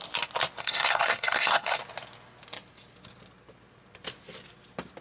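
Clear plastic sleeve on a pad of scrapbook paper crinkling as it is handled: a dense crackle for about two seconds, then a few scattered ticks.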